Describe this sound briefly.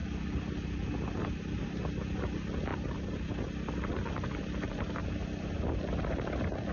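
Motorcycle engine running steadily at cruising speed, with wind noise on the microphone.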